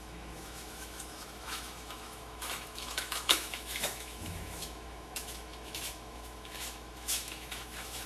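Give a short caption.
Sterile gloves and their paper wrapper being opened and pulled on.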